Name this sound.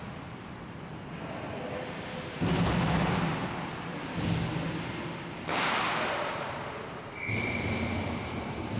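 ice skates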